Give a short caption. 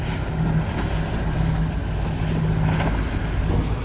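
Wind buffeting the microphone and waves against a small boat's hull, with the steady hum of a nearby boat's outboard motor underneath.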